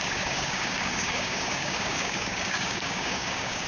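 Shallow river running over a gravel bed, a steady rushing of water, with a few faint ticks.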